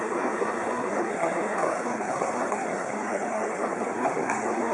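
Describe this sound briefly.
Seibu 20000-series electric train pulling out and accelerating past.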